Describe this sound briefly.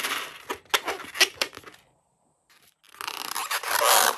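Latex balloon being squeezed and handled, crinkly scraping and rustling in two long stretches.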